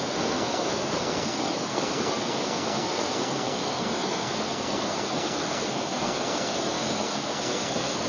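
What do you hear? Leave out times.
Steady rush of a waterfall pouring onto rock and into its plunge pool. It is a fall with a large flow of water.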